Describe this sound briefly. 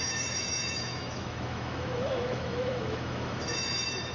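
A tram running on its rails, heard as a steady low hum and rumble.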